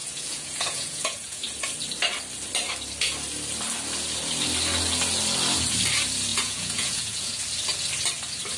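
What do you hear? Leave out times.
Chopped onions sizzling in hot oil in a steel wok, stirred with a metal spoon that scrapes and clinks against the pan again and again.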